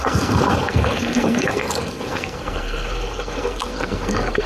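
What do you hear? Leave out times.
Canoe paddles dipping and pulling through lake water, with short splashes and light knocks.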